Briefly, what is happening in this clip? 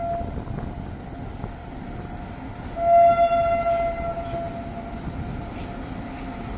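Horn of an Indian Railways WAG-9 electric freight locomotive.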